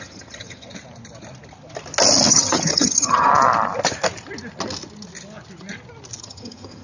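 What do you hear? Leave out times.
Armoured sparring.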